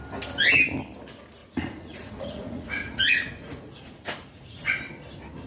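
Guinea fowl calling in short bursts about every two seconds, with a couple of sharp clicks in between.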